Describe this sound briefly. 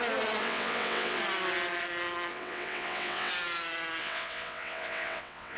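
250cc two-stroke Grand Prix racing motorcycles at full throttle, a high-pitched engine wail.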